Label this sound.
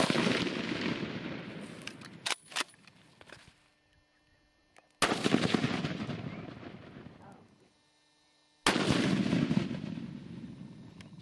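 rifle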